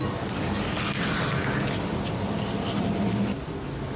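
Silicone spatula stirring thick brownie batter in a glass bowl: faint soft scraping with a few light clicks against the glass, over a low steady hum, dying away about three seconds in.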